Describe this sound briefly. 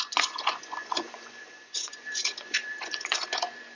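Metal kitchen tongs clicking and knocking irregularly against a stainless steel pot and plastic sippy-cup parts as they are pushed down into boiling water, with water sloshing between the knocks.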